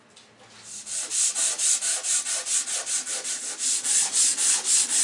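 Hand sanding of a teak-veneered desk top with 150-grit sandpaper on a sanding block: quick, even back-and-forth scratching strokes that start about a second in. The sanding runs at a 45-degree angle to the grain to cut off wood fibres raised by a water rinse.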